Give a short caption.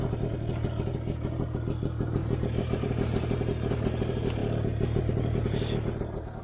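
Yamaha VK540 III snowmobile's two-stroke twin engine running steadily, with the track and chassis clattering.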